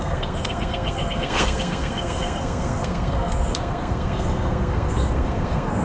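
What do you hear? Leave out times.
Birds calling outdoors: repeated high, short double chirps.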